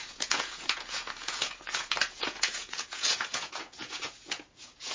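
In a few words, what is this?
paper envelope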